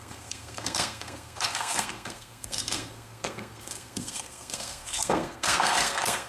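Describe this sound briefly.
Scissors cutting out a shape from scrapbook paper.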